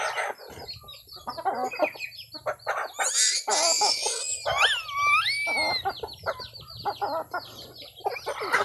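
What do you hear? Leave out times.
Backyard chickens clucking, with short calls in quick succession from the flock and chicks feeding on scattered grain.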